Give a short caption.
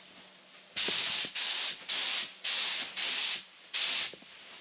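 HVLP spray gun hissing in repeated short bursts as the trigger is pulled and released, spraying POR-15 rust preventive coating.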